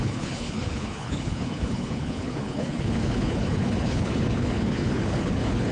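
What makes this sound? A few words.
background noise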